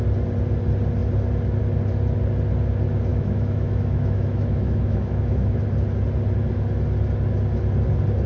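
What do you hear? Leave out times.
Interior of a Pesa Link class 632 diesel railcar under way: the diesel engine hums steadily over a low rolling rumble.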